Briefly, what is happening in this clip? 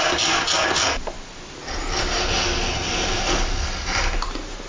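Hand carving gouges cutting a channel in a block of oak. First come a series of separate sharp slicing cuts.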